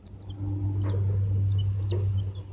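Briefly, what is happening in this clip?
Feral chickens clucking and pecking rice off a hand and the concrete, with many sharp little beak taps and a few brief high peeps.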